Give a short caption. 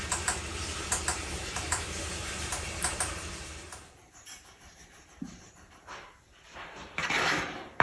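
Thick spinach dal simmering in a clay pot over a gas flame: many small bubbles popping and clicking over a steady low hum.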